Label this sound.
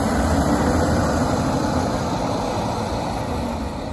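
garbage truck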